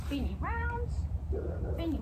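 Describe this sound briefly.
Sheep bleating.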